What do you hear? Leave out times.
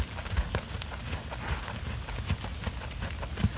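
Hoofbeats of a ridden horse on soft sand footing: a faint, steady run of soft thuds.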